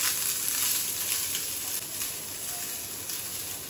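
Soya chunks sizzling in a little ghee in a frying pan as they are turned with a silicone spatula.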